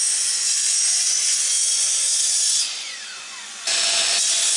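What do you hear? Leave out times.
Chop saw (miter saw) running as it crosscuts glued-up wood blanks into blocks: a high motor whine over a steady hiss.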